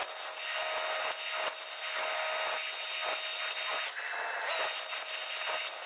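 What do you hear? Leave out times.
Electric arc welding on the steel trommel drum: a steady dense crackle and sizzle of the arc.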